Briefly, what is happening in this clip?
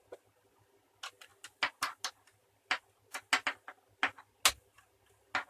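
Plastic screen bezel of a Sony Vaio laptop being pried off by hand and with a wooden-handled tool: irregular sharp plastic clicks and snaps, with a few short bursts of scraping.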